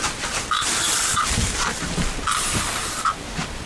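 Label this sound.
spray can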